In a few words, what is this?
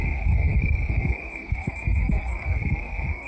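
insects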